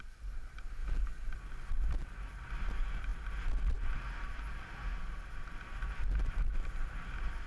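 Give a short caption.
Wind buffeting a GoPro's microphone, with skis hissing over packed snow on a fast downhill run.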